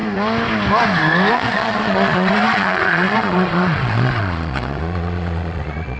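Sport bike engine revving up and down in quick throttle swings during a donut, with tyre squeal over it. About three and a half seconds in, the revs drop and it settles to a low, steady idle.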